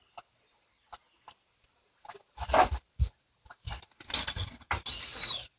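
German Shepherds moving about on a wooden deck and at a plastic kiddie pool: scattered taps, knocks and small splashy sounds. A short, high squeak rises and falls near the end and is the loudest sound.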